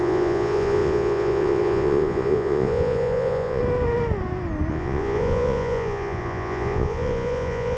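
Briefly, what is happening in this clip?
Brushless motors and propellers of an FPV racing quadcopter (BrotherHobby Returner R5 2306 2650kv motors) whining in flight, heard on the onboard camera with wind noise.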